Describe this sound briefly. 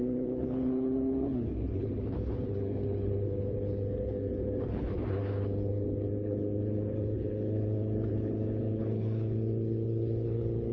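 Motorcycle engine running under way.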